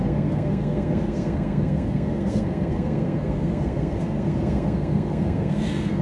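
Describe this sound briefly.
Cabin noise of an Airbus A321 taxiing.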